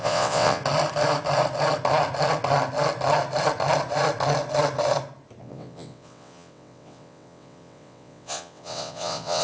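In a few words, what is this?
coping saw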